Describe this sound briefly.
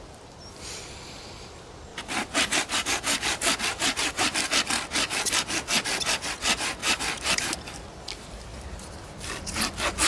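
Folding hand saw cutting through a wooden branch in quick, even back-and-forth strokes.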